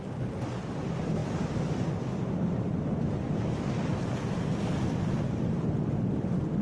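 Wind buffeting the microphone over open sea: a steady low rumble with the wash of waves, slowly growing louder.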